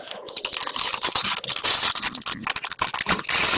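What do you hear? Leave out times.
Foil baseball-card pack wrapper being torn open and crinkled by hand.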